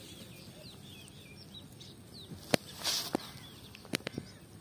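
Small birds chirping in the background, many short twittering calls. A few sharp clicks and a brief rustle come about three seconds in.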